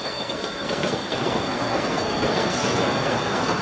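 Train running on rails as it approaches, its rumble growing louder, with a thin steady high whine over it.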